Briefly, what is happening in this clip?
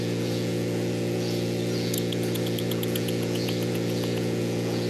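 A steady low hum made of several even tones, unchanging throughout.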